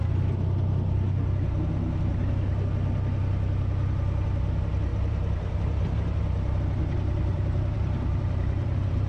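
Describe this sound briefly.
Universal 445 DT tractor's diesel engine running steadily under way, heard from inside the cab.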